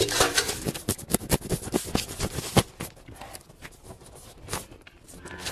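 Crackling and rustling of banana leaves, with many short sharp clicks during the first three seconds, as a large raw animal stomach is handled on them. It is quieter after that while a knife slices into the stomach wall.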